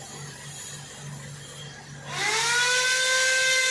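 Mobile crane running with a low pulsing hum, then a bit over two seconds in a loud whine rises in pitch and levels off into a steady high whine as the crane powers up while holding the marble statue.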